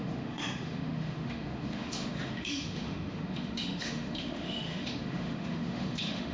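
Metal forks and spoons clinking and scraping against ceramic plates of noodles, in scattered sharp clinks, the loudest about half a second in.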